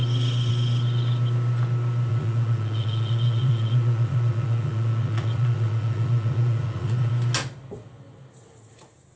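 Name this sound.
metal lathe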